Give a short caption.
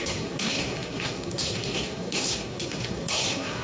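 A perforated steel skimmer clinking and scraping against an iron kadhai as urad dal vadis are turned and lifted out of frying oil, over a low sizzle.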